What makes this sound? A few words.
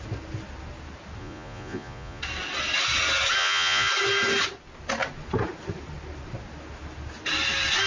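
cordless drill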